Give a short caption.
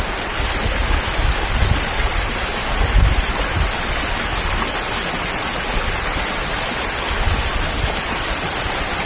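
Small mountain brook running steadily, an even rushing of water.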